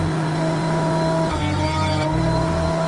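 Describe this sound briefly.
Benchtop thickness planer running and planing rough lumber: a steady motor whine over the cutterhead's rushing noise.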